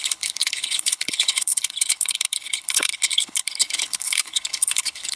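Rapid, irregular metallic clicking and light clatter from a hand tool turning out the long bolts that hold down a Stirling engine's heater head.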